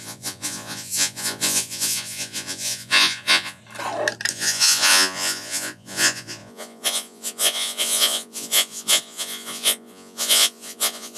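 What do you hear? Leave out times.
Plastic lipstick tubes and lip pencils clicking and clattering against each other and against a clear acrylic organizer as they are packed in by hand. There are many quick taps throughout.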